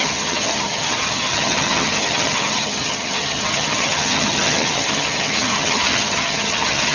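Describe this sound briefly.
Bathtub tap running, water pouring and splashing steadily into a porcelain tub as it is rinsed.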